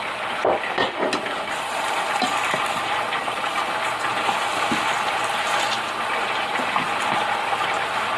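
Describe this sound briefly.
Rice sizzling in a hot pan while a wooden spoon stirs and scrapes through the grains, the sizzle swelling slowly louder.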